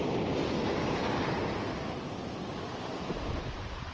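Sea waves breaking and washing in foam over a pebble shore, with wind on the microphone. The rush of water is loudest at the start and slowly dies down.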